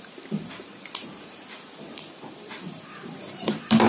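Sharp clicks and snips of a small wire cutter biting into the hard plastic moulding of a 3.5 mm earphone plug. About five clicks at uneven spacing, with a louder cluster near the end.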